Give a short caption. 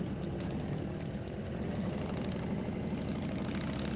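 A motorcycle's engine heard from on board, pulling away and accelerating through the gears: its note climbs in several pulls, dropping at each shift.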